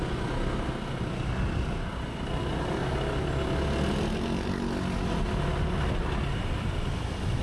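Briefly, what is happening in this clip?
Small Honda motor scooter running steadily while being ridden through town traffic, with road and engine rumble throughout.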